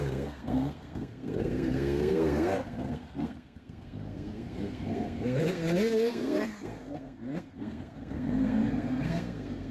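Enduro dirt bike engines revving in repeated surges, the pitch climbing and falling again and again as the bikes claw up a slippery muddy climb. The engines drop back twice, around a third and two thirds of the way through.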